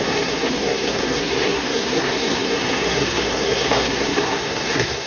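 Electric hand mixer running steadily, its beaters whisking cheesecake batter in a bowl, with one light knock about three and a half seconds in.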